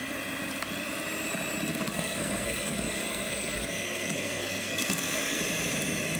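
Electric hand mixer running, its motor whining steadily after speeding up right at the start, with the beaters whipping egg whites and sweetener into stiff foam in a glass bowl.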